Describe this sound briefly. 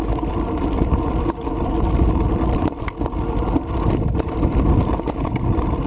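2010 Specialized Stumpjumper Comp mountain bike descending a dirt singletrack: a steady rush of wind and rumbling tyre noise, with constant rattling and knocking from the bike over the rough trail.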